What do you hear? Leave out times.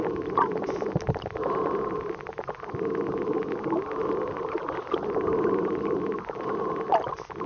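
Muffled underwater sound picked up by a submerged camera.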